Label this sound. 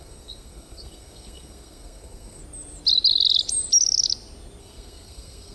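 bird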